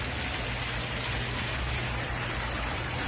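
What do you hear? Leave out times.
Water spilling from a two-tiered outdoor fountain into its basin, a steady splashing that grows slowly louder as the fountain is approached.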